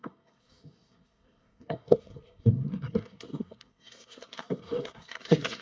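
Sheets of paper handled and rustled close to a lectern microphone, with irregular knocks and thumps from about two seconds in and a thicker rustling over the last two seconds.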